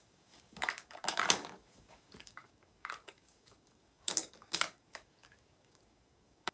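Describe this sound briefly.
Makeup being handled and sorted by hand: plastic compacts, palettes and lipstick cases clacking against each other and on the floor.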